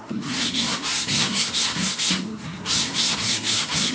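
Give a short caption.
Wet 320-grit sandpaper rubbing in quick back-and-forth strokes over the primed body tube of a model rocket, smoothing the primer.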